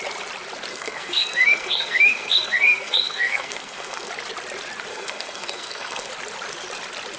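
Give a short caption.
River water rushing over a small weir, a steady hiss.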